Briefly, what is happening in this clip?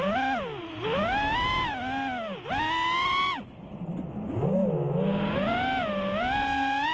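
FPV racing quad's four Emax Eco 2207 1700kv brushless motors and Gemfan 5-inch props whining on 6S power, heard from the onboard camera. The pitch swings sharply up and down with each throttle change and drops away briefly several times as the throttle is eased off.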